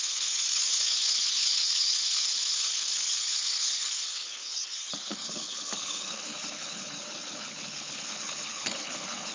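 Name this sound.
toy motor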